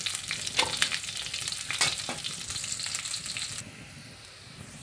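Sliced shallots and garlic sizzling in hot oil in a wok while they are sautéed toward golden, with a slotted metal spatula scraping against the pan a few times as they are stirred. The sizzle falls much quieter about four seconds in.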